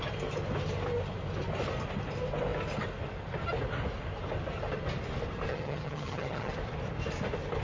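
Passenger coaches rolling past at low speed: a steady rumble of wheels on rail, with irregular clicks as the wheels pass over rail joints.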